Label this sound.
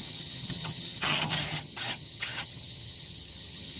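impact wrench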